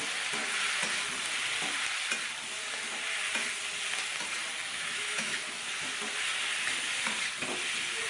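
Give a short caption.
Potatoes, eggplant and spring onion stalks sizzling in hot oil in a wok while a metal spatula stirs and scrapes through them.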